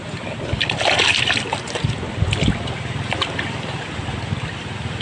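Hands sloshing and squelching through shallow muddy water and mud while groping for fish, with a louder burst of splashing about a half to one seconds in.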